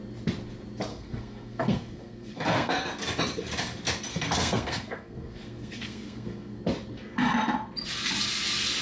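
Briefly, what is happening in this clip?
Knocks and clatter.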